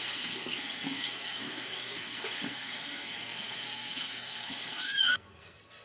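Tap water running into a sink with a few small splashes, and a kitten meows once, loudly, about four and a half seconds in.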